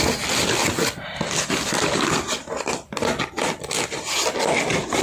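Plastic packing wrap crinkling and cardboard box flaps rustling as a packed box is handled and pulled open, in irregular crackles with some short ripping sounds.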